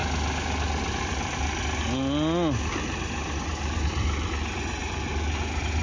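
Heavy truck's diesel engine idling steadily. About two seconds in, a short shouted voice call rises and then falls in pitch over it.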